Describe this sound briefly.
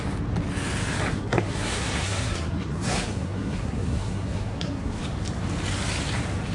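Small clicks and smacks of eating rice by hand.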